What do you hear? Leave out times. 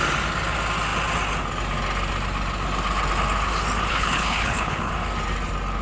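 A vehicle engine running steadily, with a constant low hum and a steady higher whine.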